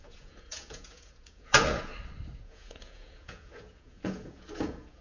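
A few knocks and clunks of handling inside a small fibreglass shower stall. The loudest is a single sharp knock about two seconds in, with softer bumps before and after it.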